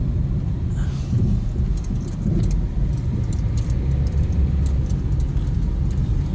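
Steady low rumble of a moving car heard from inside the cabin: engine and tyre road noise, with faint light ticks and rattles now and then.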